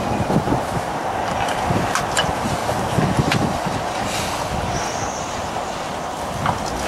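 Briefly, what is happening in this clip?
A car seatbelt being handled in a back seat: the webbing slides and rustles, and there are several sharp clicks and knocks from the belt hardware.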